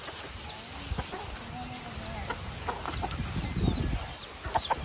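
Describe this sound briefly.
Backyard chickens clucking.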